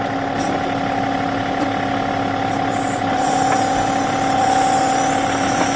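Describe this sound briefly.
Diesel engine of a John Deere 2038R compact tractor running steadily while it works its backhoe.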